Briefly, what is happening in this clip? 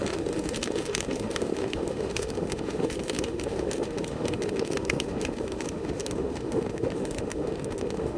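Campfire crackling steadily: many small irregular pops and snaps over a low, soft rushing hiss.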